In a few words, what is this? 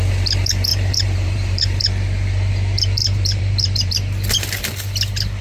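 hawk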